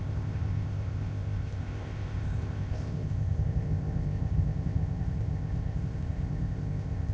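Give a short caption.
Steady low engine and road rumble heard inside a vehicle's cab at highway speed.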